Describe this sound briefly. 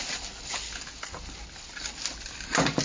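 Handling noise as a Makita P-90451 grease gun attachment is fitted to a Bosch cordless drill: a scattered series of hard knocks and clicks of metal and plastic parts.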